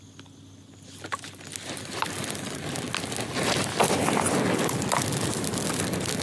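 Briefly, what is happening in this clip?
Stick-and-twig campfire catching after being doused with lighter fluid.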